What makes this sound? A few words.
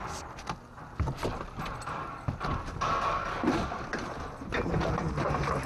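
footsteps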